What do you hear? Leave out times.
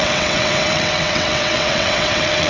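Tronxy X5SA 3D printer running a print: its cooling fans whir steadily under the whine of the stepper motors driving the print head.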